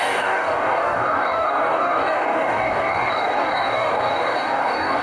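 Model trains running on a layout: a steady rolling rumble of wheels on the track with a faint high whine, and a brief hiss near the start.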